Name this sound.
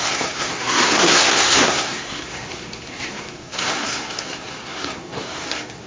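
tissue paper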